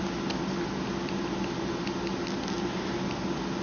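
Mechanical pencil sketching on paper: faint, irregular light scratches and ticks of the lead on the sheet, over a steady low hum.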